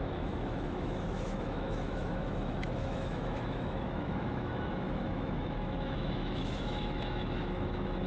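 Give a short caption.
Steady low drone of ship engines under a wash of wind and water noise.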